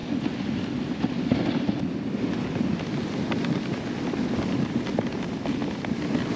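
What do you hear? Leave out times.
Dog sled running along a packed snow trail: a steady rough rushing and scraping from the runners and snow, with crackling clicks throughout.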